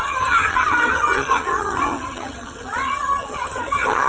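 Several children's voices talking and calling out at once, high-pitched and overlapping, as in a recording of children at play.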